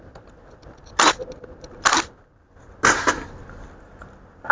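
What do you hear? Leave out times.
A string of short, sharp metallic clicks and clacks, about six of them spaced irregularly, as the 10 mm bolts come out of the Mazda 2.2L engine's harmonic balancer and the balancer is handled on the crankshaft.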